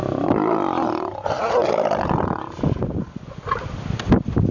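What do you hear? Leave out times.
A mating pair of lions snarling and growling as copulation ends, with the male and the lioness both snarling open-mouthed.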